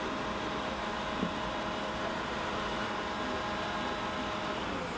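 Frozen-drink machine's blender motor running steadily, blending a frozen margarita, then switching off near the end and winding down in pitch.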